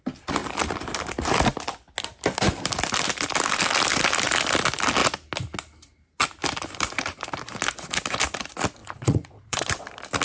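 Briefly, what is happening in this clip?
A cardboard mystery box being opened and a foil blind bag inside it crinkled and torn open, with irregular rustling and crackling.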